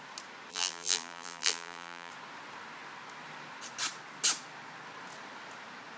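Duct tape ripped off the roll in short pulls, about five in all, while it is wrapped around plastic tubing.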